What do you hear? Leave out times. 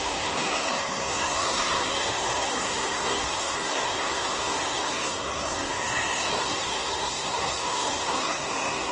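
Brazing torch flame running on a copper joint of a replacement refrigeration solenoid valve.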